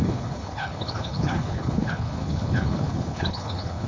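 Wild birds calling: a short call repeated about every half second to second, with a few quick high rising chirps about a second in and near the end, over a steady low rumble.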